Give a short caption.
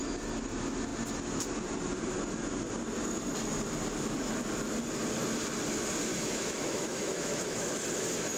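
Passenger train pulling into a station: the carriages rumble past along the platform with a steady high squeal of wheels and brakes.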